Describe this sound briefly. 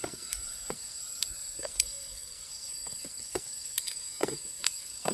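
Insects trilling steadily in high continuous tones.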